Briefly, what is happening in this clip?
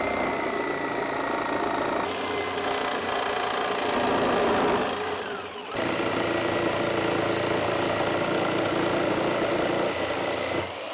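Corded jigsaw cutting through a thick spalted maple board: a steady motor whine over the rasp of the reciprocating blade.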